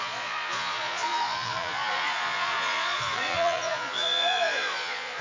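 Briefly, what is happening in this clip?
Indoor volleyball play: the ball being struck and hitting the floor, short high squeaks of sneakers on the court, and a steady background of voices from players and spectators.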